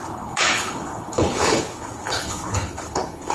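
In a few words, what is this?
hand tools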